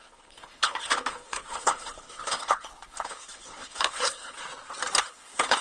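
Aluminum slats of a GSI Outdoors Macro roll-up camp table clinking and rattling as a support stick is fed through them, catching on the panels. An irregular run of metallic clicks starts about half a second in.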